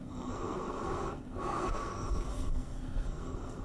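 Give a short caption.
A man breathing heavily through his nose close to the microphone, in long breaths with short pauses between them.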